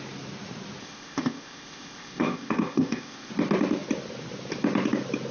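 Light clicking taps in several quick runs: a pair of taps, then three bursts of rapid clicks.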